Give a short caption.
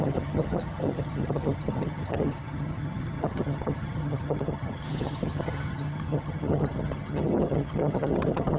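Riding on the open top deck of a double-decker sightseeing bus: a steady low rumble of the bus and road with irregular gusts and knocks of wind on the phone's microphone.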